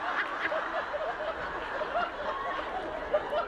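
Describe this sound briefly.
Audience laughing and chattering: many overlapping giggles and voices at once.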